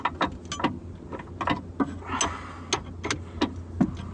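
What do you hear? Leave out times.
A 3/4 inch open-end wrench clicking and clinking against the adjuster nut of a quick-disconnect sway bar link on a Jeep Cherokee XJ, as it is turned in short strokes to lengthen the link.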